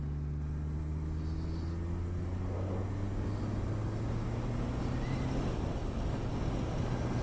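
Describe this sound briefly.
Kawasaki ZX1000 (Ninja 1000) inline-four engine accelerating from the rider's seat.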